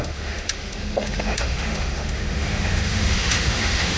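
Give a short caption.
Car engine and road noise heard from inside the cabin while driving slowly: a steady low rumble whose engine pitch shifts a little, with scattered light clicks and rattles.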